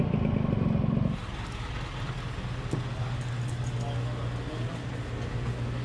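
Small motorbike engine running with a fast, even pulse, cutting off about a second in. A steady low hum follows, from the shop's refrigerated drink coolers.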